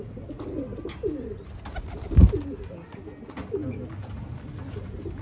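Homing pigeons cooing, a steady run of short low coos that fall in pitch, with one dull thump a little under two and a half seconds in.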